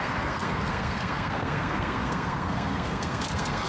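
Loaded shopping cart rolling over asphalt, its wheels giving a steady rumble, with a few quick rattling clicks about three seconds in.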